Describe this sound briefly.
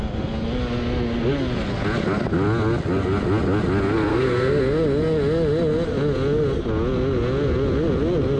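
Racing lawnmower's engine running hard, its pitch wavering quickly up and down as the revs rise and fall while it is driven round the grass track.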